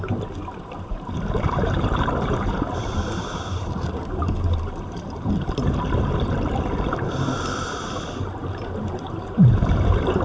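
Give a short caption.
Scuba regulator breathing heard underwater.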